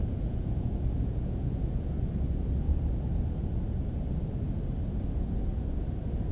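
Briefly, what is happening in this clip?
Steady low rumbling noise with nothing distinct above it.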